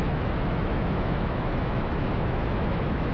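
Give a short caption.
Ferrari GTC4Lusso's V12 with a Capristo exhaust.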